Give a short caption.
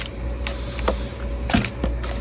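Handling noise from a plastic lunch box tray and its paper sleeve: a few sharp clicks and knocks with rustling between.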